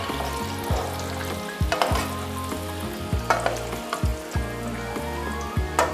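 Strips of dough deep-frying in hot oil, sizzling steadily, with several sharp clinks of a metal wire strainer against the pan as the golden pieces are stirred and lifted out.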